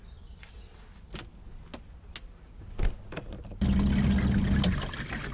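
Gizmos TG910 portable washing machine's wash motor running with water sloshing in the tub, then stopping abruptly about a second later as the wash timer runs out, with no buzzer or alert. Before it, a few scattered knocks and clicks.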